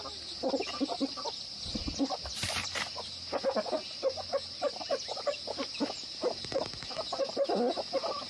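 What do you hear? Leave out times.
Chickens and a rooster clucking in a farmyard.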